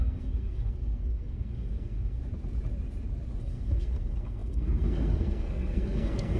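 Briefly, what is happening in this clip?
Car interior noise while driving slowly over an unpaved sandy road: a steady low rumble of engine and tyres.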